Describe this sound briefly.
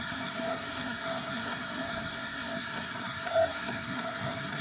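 3D printer running as it prints, its stepper motors giving a steady whine of several tones with a few brief louder blips.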